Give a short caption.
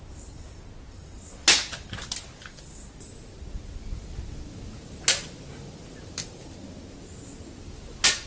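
Katana blade cutting through dry bamboo stalks.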